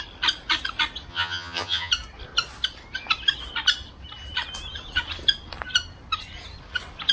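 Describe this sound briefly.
A flock of guinea fowl calling in alarm.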